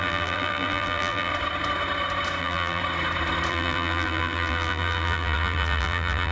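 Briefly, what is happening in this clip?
Yamaha Banshee quad's twin-cylinder two-stroke engine, built up to 421, running under load.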